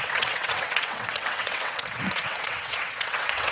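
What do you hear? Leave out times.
Studio audience applauding: a dense clatter of many hands clapping that starts abruptly, holds steady.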